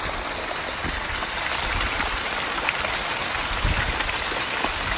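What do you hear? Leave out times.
Steady rushing hiss of lake water and wind on the microphone, with an uneven low rumble and a few brief louder moments as a trout is grabbed by hand in the shallows and lifted out.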